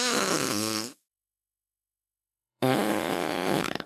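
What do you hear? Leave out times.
Two farts.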